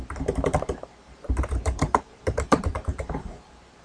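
Typing on a computer keyboard: two quick runs of keystrokes, the first about a second long and the second about two seconds, then the typing stops.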